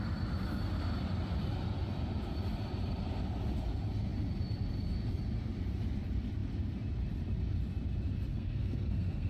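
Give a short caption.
Freight cars of a manifest train rolling past with a steady, loud rumble of wheels on rail.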